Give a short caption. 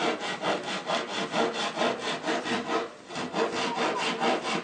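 Hand saw cutting through a wooden board in quick, even back-and-forth strokes.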